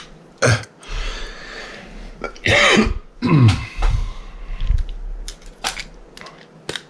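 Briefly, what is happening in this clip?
Small metal parts and tools of a Penn Spinfisher 750SS spinning reel clicking and clinking during hand work on the reel.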